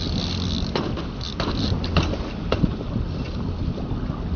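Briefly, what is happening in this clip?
Wind buffeting the microphone over the low steady rumble of a trolling boat under way.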